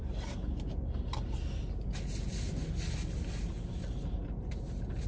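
Soft rubbing and scraping handling sounds with scattered faint clicks, over a steady low rumble.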